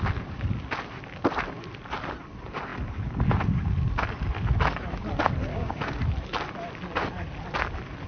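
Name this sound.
footsteps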